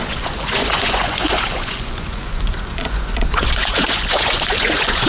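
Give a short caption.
A hooked pike splashing and thrashing at the water's surface as it is pulled in on a pole rod.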